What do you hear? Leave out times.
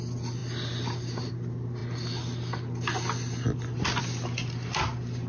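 Hands working at an upright vacuum's brush-roll belt.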